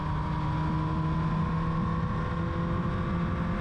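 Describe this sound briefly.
Carbureted Yamaha YZF R1's inline-four engine running at a steady cruise, its pitch sinking slowly and rising slightly again as speed eases off and picks up, over a steady noisy rush.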